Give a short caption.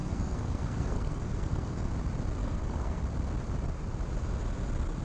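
Honda CBR500R parallel-twin motorcycle ridden at speed on a winding road: a steady, deep rush of wind over the microphone with the engine's drone underneath, unbroken throughout.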